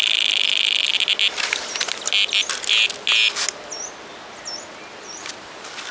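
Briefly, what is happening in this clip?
Lakeside ambience.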